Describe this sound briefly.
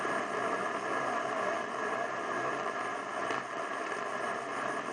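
Medium-wave AM radio on 1134 kHz giving steady rushing static with no speech: the station's signal is faded and buried under thunderstorm interference.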